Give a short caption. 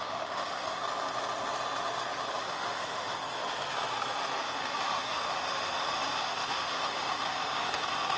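Small electric motor and gear train of a battery-operated Rocky the Beer Man bartender toy running steadily, whirring and rattling as the figure lifts and lowers its glass.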